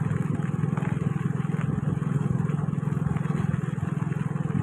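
A vehicle's engine running steadily at an even pace, a constant low hum with a fast fine pulse, over a light rushing hiss of wind and road noise.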